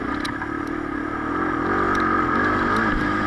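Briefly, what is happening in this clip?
Honda TRX250 ATV's single-cylinder four-stroke engine running under throttle, rising and falling as the rider works it, with some rattling.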